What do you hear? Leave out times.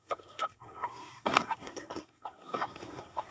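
Chickens clucking.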